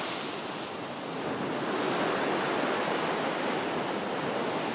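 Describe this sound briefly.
Sea waves breaking and washing against a rocky shore: a continuous rushing surf that swells and ebbs.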